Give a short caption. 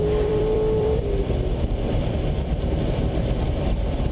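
Corvette V8 heard from inside the cabin, pulling hard at full throttle on track.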